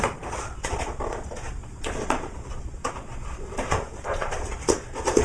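A cardboard toy box being handled and pulled apart by hand: irregular scraping, rustling and knocking noises.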